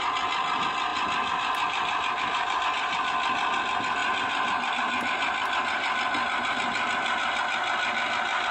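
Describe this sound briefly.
Murphy Models class 121 model diesel locomotive running slowly.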